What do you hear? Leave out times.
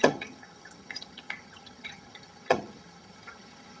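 Glass jugs, a strainer and glass bowls clinking and knocking on a wooden counter while carrot juice is poured through the strainer, with a soft trickle of liquid.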